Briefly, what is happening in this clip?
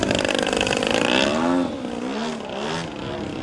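Radio-controlled MXS aerobatic model airplane flying, its motor and propeller note rising and falling with throttle.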